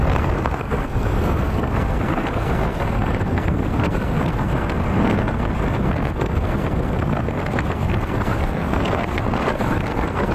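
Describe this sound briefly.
Steady wind rushing over the microphone, mixed with the rumble of the engine and tyres of a vehicle moving along a paved road.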